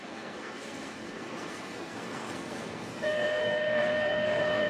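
Freight train of covered hopper cars rolling past, a steady noise of wheels on rail. About three seconds in, a loud steady tone sounds for a second and a half, then cuts off abruptly.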